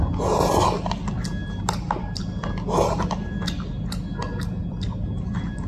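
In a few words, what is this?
slurping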